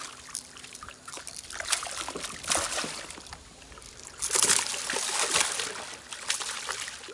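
Water trickling and sloshing beside a small boat, with scattered small splashes; the loudest splash comes a little before four and a half seconds in.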